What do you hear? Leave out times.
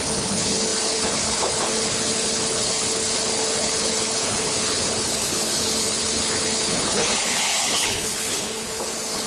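Matsuura MAM-500HF horizontal machining centre running with coolant spraying inside its enclosure: a steady hiss over a machine hum.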